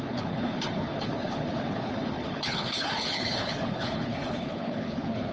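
Steady roar of outdoor cooking burners under a large pot of boiling mutton curry, with a few small clicks early and a brief louder hiss about two and a half seconds in.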